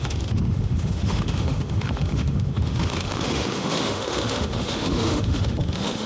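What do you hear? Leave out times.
Strong wind buffeting the microphone.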